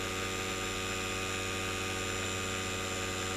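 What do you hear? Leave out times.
Paramotor engine and propeller running steadily in flight, one unbroken engine note with no change in speed.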